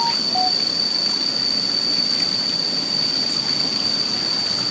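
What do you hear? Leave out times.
Outdoor ambience dominated by a steady high-pitched insect drone.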